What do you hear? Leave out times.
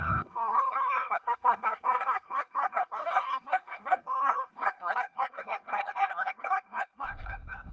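A large flock of geese calling overhead: many short honks and yelps overlapping in a continuous chorus.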